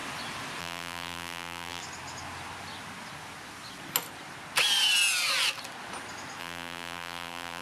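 Bosch GSB 18V-150 C cordless combi drill's motor whining for about a second, its pitch falling as it slows. A single sharp click comes just before it.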